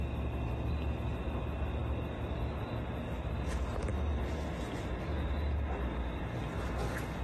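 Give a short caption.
Steady low hum of a 12-volt inline bilge air blower running, pushing fog through perforated drain pipe, with a faint hiss and scattered light ticks.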